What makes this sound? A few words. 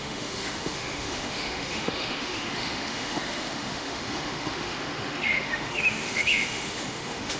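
bird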